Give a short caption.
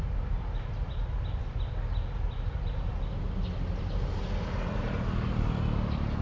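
Diesel locomotive engine running steadily with a low hum.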